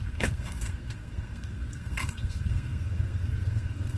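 Close-miked chewing and mouth sounds of someone eating fried chicken, with a few sharp wet clicks from the lips and the fingers handling the food.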